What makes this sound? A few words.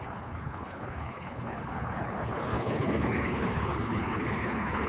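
freight train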